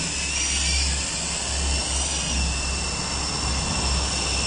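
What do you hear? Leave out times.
Volitation 9053 RC helicopter in flight: the high whine of its electric motors and the buzz of its coaxial rotors, rising and falling in pitch as the throttle changes.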